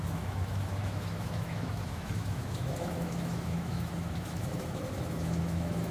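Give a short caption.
Steady rain falling, with single drops ticking here and there, over a low steady hum.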